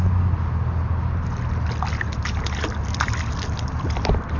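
Water sloshing and splashing, with a run of small clicks and knocks, over a steady low hum.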